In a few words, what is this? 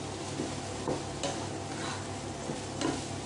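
frying food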